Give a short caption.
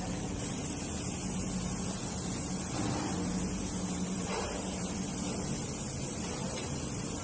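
Industrial stainless-steel kitchenware tunnel washer-dryer running: a steady rushing hiss of high-pressure water spray and drying blowers over a low motor hum.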